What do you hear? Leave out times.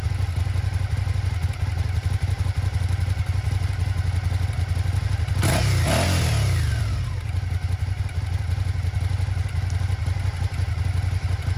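Suzuki SFV650 Gladius's 90-degree V-twin started through its stock exhaust.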